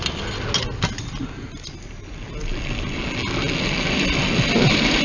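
Zipline trolley pulleys rolling along the steel cable: a few sharp clicks in the first second, then a steady whirring hiss that grows louder as the rider runs in toward the landing platform.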